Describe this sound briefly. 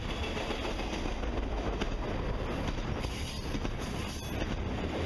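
Double-stack container freight cars rolling past close by: a steady, loud rumble of steel wheels on the rails, with a constant clicking as the wheels cross rail joints.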